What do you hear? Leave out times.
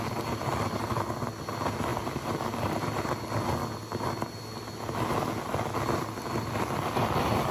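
Vacuum cleaner running, its hose nozzle sucking up a heap of metallic foil confetti from a shag rug: a steady high motor whine under the rushing noise of the flakes pulled up the hose, swelling and easing as the nozzle pushes into the pile.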